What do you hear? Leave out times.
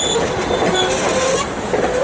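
Passenger coaches rolling past close by: steel wheels clicking over the rail joints.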